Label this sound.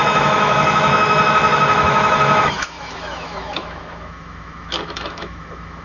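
milling machine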